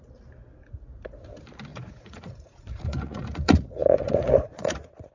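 Handling noises around car-seat hardware: faint rumble, then a string of light clicks and knocks, with one sharp click about three and a half seconds in and a few more just after; the sound cuts off abruptly near the end.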